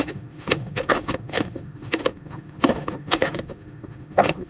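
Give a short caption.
Rice paddle stirring cooked mixed rice with vegetables in a rice cooker's inner pot.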